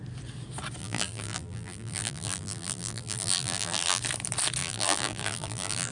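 Foil wrapper of a hockey card pack crinkling and tearing as gloved hands open it and handle the cards. It is a dense run of crackles that starts about a second in and is busiest in the middle.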